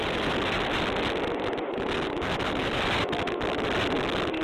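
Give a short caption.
Tobu Noda Line electric commuter train running through the station at speed, close past the platform.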